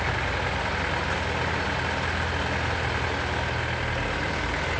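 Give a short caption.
Mahindra 475 DI tractor's diesel engine running under load as it tows a mud-stuck bus.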